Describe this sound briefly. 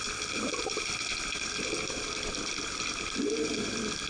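Underwater sound picked up through a camera housing: a continuous muffled rush of moving water with scattered low knocks and sloshes, over a steady whine of several high tones that holds the whole time.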